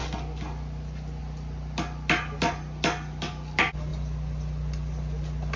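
About six sharp metal knocks in quick succession on a square steel post standing on its base plate, as it is set in position for welding, over a steady low hum.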